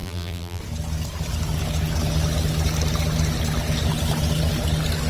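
Brown, dirty carpet-cleaning waste water gushing out of an open valve and pouring and splashing onto the ground, foaming as it runs. It is a steady rush over a steady low hum.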